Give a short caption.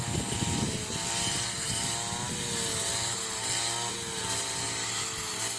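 Backpack brush cutter engine running hard, its pitch rising and falling over and over as the cutting head swings through tall grass.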